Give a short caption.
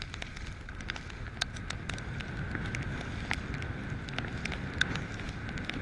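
Wind and choppy water rushing past a moving boat in strong wind, with many sharp ticks and slaps of spray and chop hitting, over a steady mid-pitched hum.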